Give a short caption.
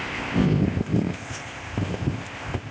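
Wind blowing across the microphone.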